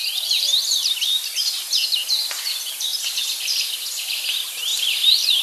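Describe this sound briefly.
Small birds chirping over a steady outdoor background.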